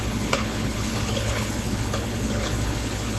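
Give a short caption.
Metal spoon stirring chicken feet in a sizzling frying pan, with sharp clicks of the spoon against the pan.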